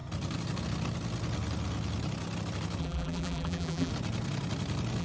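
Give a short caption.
Ford 427 SOHC 'Cammer' V8 in a dragster running at a steady idle.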